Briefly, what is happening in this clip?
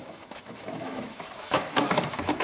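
Plastic wheel-well splash shield being handled and pushed into place against a car's body: rustling, scraping and many small knocks of plastic. A few faint clicks come first.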